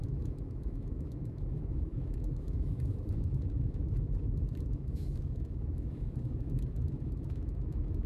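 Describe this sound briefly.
Car driving through town traffic, heard from inside the cabin: a steady low rumble of engine and tyre noise.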